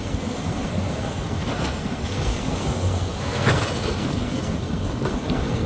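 Steady rushing noise with a heavy low rumble, wind buffeting the microphone over moving water, with a couple of brief splashy surges about one and a half and three and a half seconds in.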